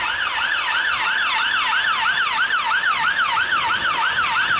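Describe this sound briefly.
Ambulance sirens. First a London Ambulance Service Mercedes-Benz Sprinter's siren on a rapid warble over road noise.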